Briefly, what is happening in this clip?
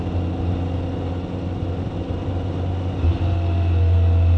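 BMW K1100LT motorcycle's inline four-cylinder engine running while the bike is ridden along a road, its pitch and loudness rising and falling with the throttle, easing off a few times.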